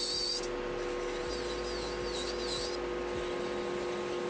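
Electric nail drill with a cuticle bit grinding along the nail fold, pushing back and lifting the cuticle: a hissing rasp in spells of one to three seconds, the first the loudest, over a steady motor hum.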